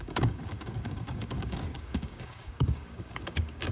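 A screwdriver with a T25 Torx bit backing a screw out of a plastic interior trim panel: a run of small irregular clicks and ticks, with one sharper click about three seconds in.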